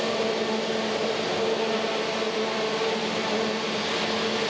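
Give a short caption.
The twin turbofan engines of an Airbus A321neo running at low taxi thrust as the airliner rolls slowly by: a steady drone with a constant low hum and no change in pitch.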